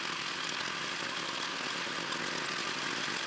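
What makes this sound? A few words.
rotary tiller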